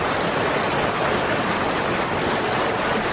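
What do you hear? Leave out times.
Heavy rain, a steady hiss that does not change.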